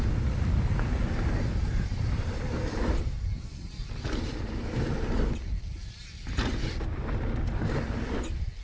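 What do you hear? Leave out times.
Wind rushing over the camera microphone and a full-suspension mountain bike's tyres rumbling over a dirt downhill trail at speed. The noise drops away briefly several times.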